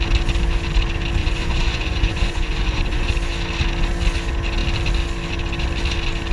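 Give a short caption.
Motorboat engine running at a steady pitch while under way, with wind rumbling on the microphone.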